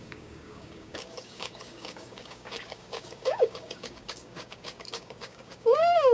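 A person chewing food close to the microphone, with many small crisp clicks. There is a brief high squeak in the middle, and near the end a short, louder high-pitched whine that rises and then falls.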